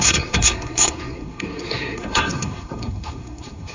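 A socket ratchet and socket working a 12 mm nut on a car's front strut bracket: a few sharp metallic clicks in the first second, one more about halfway through, then only faint handling noise.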